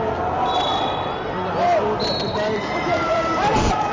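Tournament gym ambience: many voices of coaches and spectators shouting across a large hall, with brief high-pitched squeaks or whistle tones and a thump just before the end.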